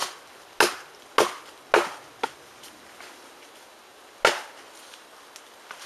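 Cold Steel Gurkha Kukri of SK-5 carbon steel chopping into a small log: four quick, sharp chops about half a second apart, a lighter one, then after a pause one more hard chop.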